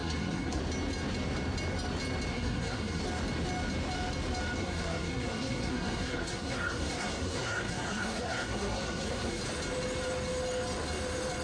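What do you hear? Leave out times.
Mechanical railroad crossing bell ringing over the rumble and wheel clatter of a freight train passing through the crossing.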